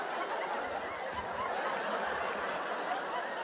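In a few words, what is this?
audience laughter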